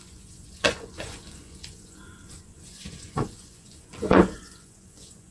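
Chopsticks mixing cold noodles in a ceramic bowl: soft wet stirring with three sharp clicks and knocks of chopsticks against the bowl, the loudest about three-quarters of the way through.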